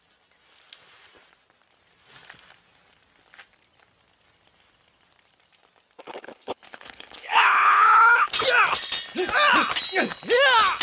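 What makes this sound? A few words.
battle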